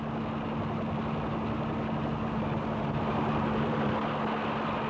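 Bell UH-1 'Huey' helicopter in flight, a steady engine drone with a constant low hum, growing a little louder about three seconds in.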